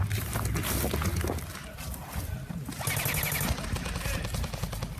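A short burst of rapid automatic rifle fire, about a dozen shots in well under a second, about three seconds in.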